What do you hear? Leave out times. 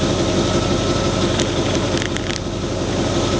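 4x4's engine running at low speed on a rutted dirt track.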